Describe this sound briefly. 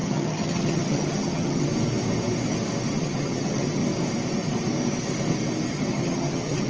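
Steady running noise inside the cab of an NMBS AM62 electric multiple unit under way, a hum with several steady tones over the noise of wheels on rail.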